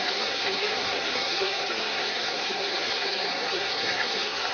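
Tap water running and draining steadily down through a newly installed garbage disposal and its drain pipe, heard from the cabinet under the sink.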